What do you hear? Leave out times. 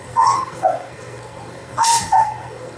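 Young Labrador retriever puppies, 17 days old, whimpering and yipping in a string of short, high squeaks.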